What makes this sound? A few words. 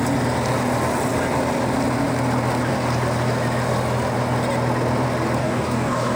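boat engine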